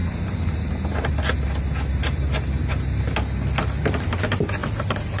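Steel snap links (carabiners) clinking and clicking as they are handled and clipped onto a rappel anchor bar: a scattering of light, irregular metal clicks over a low steady rumble.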